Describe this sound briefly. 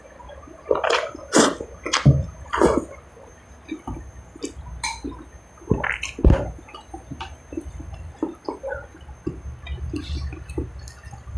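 Close-up eating sounds: wet chewing, lip smacks and slurps from a man eating rice, beef ribs and camote leaves by hand, in short irregular bursts.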